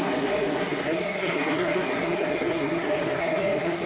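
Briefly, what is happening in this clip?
Roll fluting machine cutting flutes into a milling roll with a single-point tool.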